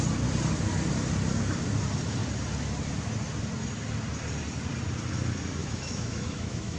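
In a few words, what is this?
background noise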